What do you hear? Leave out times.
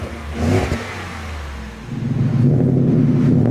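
Ford F-150's 5.0L Coyote V8 through a Proven Ground 3-inch single side-exit cat-back exhaust with a polished tip, an aftermarket exhaust louder than stock. A few short revs.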